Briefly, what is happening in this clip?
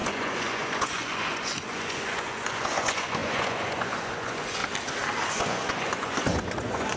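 Hockey rink during goaltending practice: skates scraping the ice under a steady echoing din, with sharp clacks of pucks and sticks striking at irregular moments.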